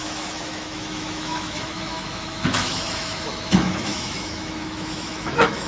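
High-frequency embossing machine humming steadily, its pitch stepping up for a second or two mid-way and back down, with four sharp metallic knocks from handling of its sliding mould tray.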